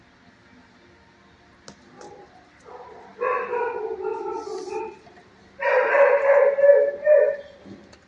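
A dog barking in three long, drawn-out calls: the first about three and a half seconds in, the second about six seconds in, and the third near the end.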